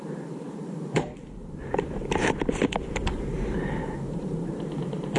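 Novritsch SSG24 spring-powered bolt-action airsoft sniper rifle fired twice, two sharp cracks about four seconds apart, with a quick run of clicks and rattles between them as the bolt is worked.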